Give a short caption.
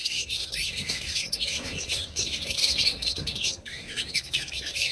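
A flock of lovebirds chattering: dense, unbroken high-pitched chirping and twittering from many birds at once.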